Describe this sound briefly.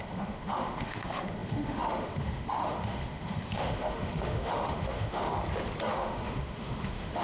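Hoofbeats of a dressage horse working at pirouettes on soft sand arena footing.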